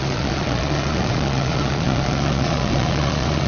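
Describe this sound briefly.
Tractor-driven groundnut (peanut) thresher running at steady speed.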